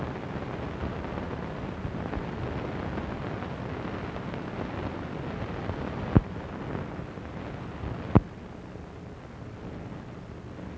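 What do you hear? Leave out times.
Steady hiss from a blank, missing-audio stretch of an old film soundtrack transfer, broken by four sharp pops.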